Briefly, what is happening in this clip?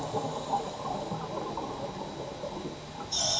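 Scuba diver breathing through a regulator underwater.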